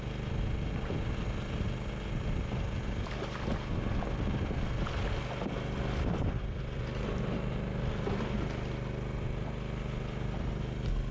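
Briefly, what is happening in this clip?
An engine running steadily at an even speed, a low constant drone.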